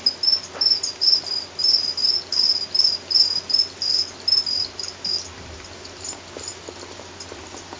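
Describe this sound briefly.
Cricket chirping.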